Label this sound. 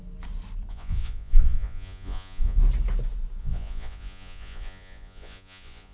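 mug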